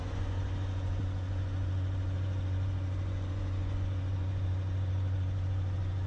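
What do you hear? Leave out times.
Cat 730 articulated dump truck's diesel engine running as the truck is driven slowly, heard from inside the cab. The low engine drone swells and eases several times.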